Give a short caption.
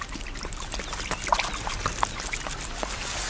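Water trickling and dripping.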